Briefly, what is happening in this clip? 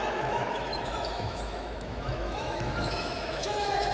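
Live basketball game court sound in a large gym: a ball bouncing on the hardwood floor and players' and coaches' voices calling out, echoing through the hall.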